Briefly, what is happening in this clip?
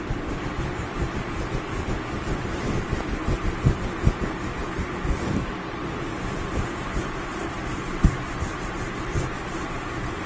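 Fingers scratching and rubbing a furry microphone cover close up, as a head-scratching ASMR effect. It makes a continuous scratchy rustle with irregular dull thumps.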